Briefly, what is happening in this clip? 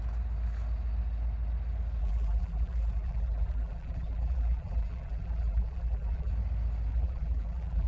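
Freight train's GE ES44AH diesel locomotives approaching under power, a low engine rumble slowly growing louder.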